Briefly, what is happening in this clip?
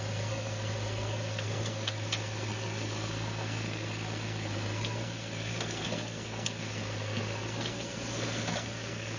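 Diesel engines of a JCB 3DX backhoe loader and a John Deere 5105 tractor running side by side, a steady low engine hum with a few brief knocks during loading.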